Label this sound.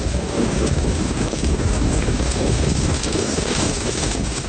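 harness horses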